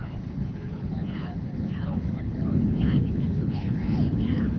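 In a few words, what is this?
outdoor ambience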